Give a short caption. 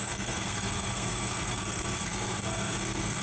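Berkley electric line-spooling machine running with a steady hum as it winds fishing line onto a reel.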